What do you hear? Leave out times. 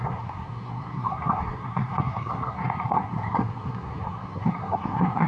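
River water gurgling and lapping against a plastic kayak hull, a steady patter of small irregular splashes.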